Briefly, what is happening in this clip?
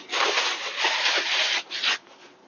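Close-miked crunching and chewing of a breaded fried chicken cutlet, with crisp crackles from the coating, mixed with the crinkling of thin disposable plastic gloves.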